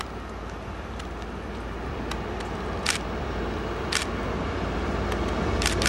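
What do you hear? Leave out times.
SNCF BB 69400 diesel-electric locomotive approaching with a rake of coaches, its engine hum growing steadily louder.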